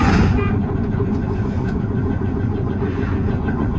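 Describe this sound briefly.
Tobu 6050 series electric train running along the line, heard from inside the front car: a steady rumble of wheels and traction motors.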